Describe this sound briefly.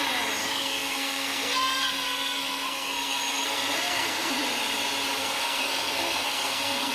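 Countertop blender running steadily, blending a fruit and milk smoothie.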